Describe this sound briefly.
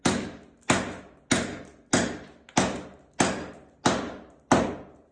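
A hatchet chopping at old VCT vinyl floor tiles, its blade striking under and through them against the ceramic mosaic tile beneath to knock them loose.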